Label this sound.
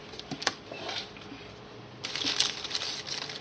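plastic sleeve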